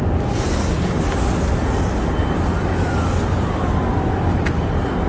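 Steady low outdoor rumble and hiss, like distant traffic or wind, with a faint falling tone about two and a half seconds in and a sharp click near the start and another near the end.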